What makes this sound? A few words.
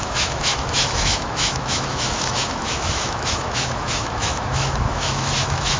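paintbrush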